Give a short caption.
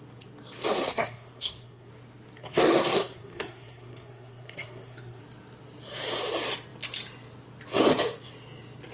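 A child slurping instant noodles off chopsticks.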